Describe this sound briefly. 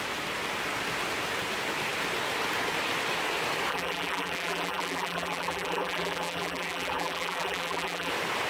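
OO gauge model trains running on the track: a steady rushing whir of metal wheels on rail and small electric motors, swelling a little and easing off again as the trains circle.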